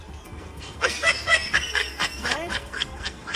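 A woman laughing, a run of quick giggles starting about half a second in and fading out near the end.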